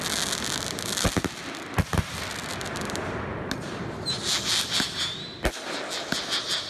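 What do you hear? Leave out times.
Aerial firework shells bursting in rapid succession: sharp bangs over a continuous crackling hiss.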